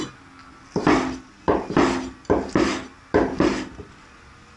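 Chinese cleaver chopping soaked dried Chinese mushroom on a bamboo cutting board: a series of sharp knocks of the blade striking the board, about two a second, some in quick pairs.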